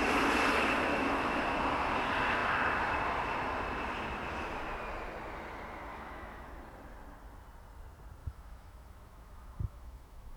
Khibiny Airport, Murmansk region, Russia - Plane Landing
Plane lands, quite winter morning. Recorded w/ zoomh1